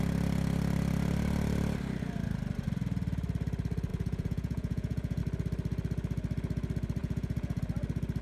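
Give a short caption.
Honda Helix CN250 scooter's single-cylinder four-stroke engine running through a prototype aftermarket silencer fitted with a dB-killer insert.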